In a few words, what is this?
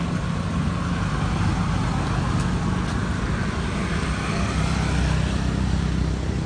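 vehicle engine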